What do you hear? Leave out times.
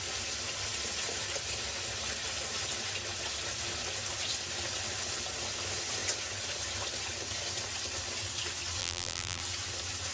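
Kitchen tap running steadily into the sink while dough-covered hands are washed under it.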